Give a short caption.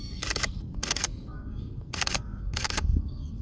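Sony A7III camera shutter firing in bursts.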